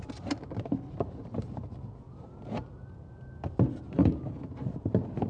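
Hard plastic battery-box lid knocking and clicking as it is pressed down and handled: a handful of sharp taps, the loudest a little after the middle. The lid does not close fully over the wiring inside.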